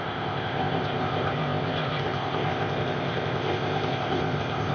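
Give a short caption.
Metal lathe running with a steady, loud hum, its chuck spinning a piece of galvanized steel ducting that is being turned into a shim.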